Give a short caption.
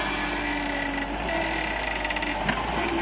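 Small tracked excavator's engine running under hydraulic load as the arm swings and the bucket digs into grassy ground.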